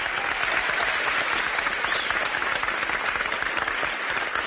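A crowd applauding steadily.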